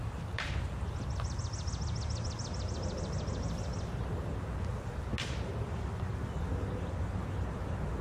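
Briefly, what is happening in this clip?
Practice swords making contact.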